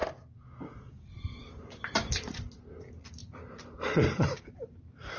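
A man makes one short, loud guttural noise with a steeply falling pitch about three and a half seconds in, amid a few quiet clicks and knocks.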